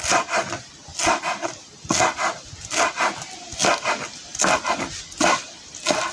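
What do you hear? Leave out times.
Kitchen knife chopping a bunch of fresh coriander (dhania).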